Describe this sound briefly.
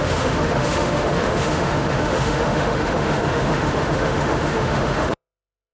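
Steam locomotive standing in steam.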